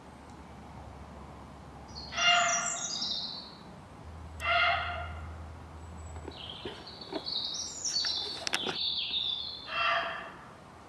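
Woodland birds: a songbird sings quick stepped whistled phrases, twice, and a harsher call with a strong low note comes three times, a couple of seconds apart.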